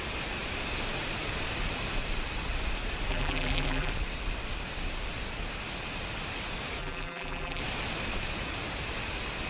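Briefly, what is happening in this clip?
Loud steady hiss with a low rumble that swells now and then, with a thin high whine running through it: the noise of an outdoor nest camera's microphone. No bird calls stand out.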